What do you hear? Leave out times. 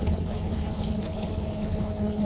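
A motor vehicle driving along a road, heard from inside: a loud, steady engine rumble mixed with road noise.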